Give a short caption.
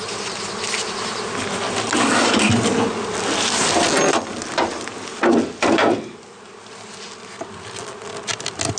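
Honeybees buzzing around an open beehive, a steady hum, broken by a series of knocks and scrapes as the hive's metal-clad outer cover and wooden inner cover are handled and lifted off.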